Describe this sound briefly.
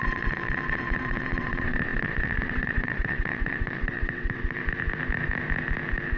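No-input mixing desk feedback: a steady high tone over low drones, chopped into a fast pulsing buzz.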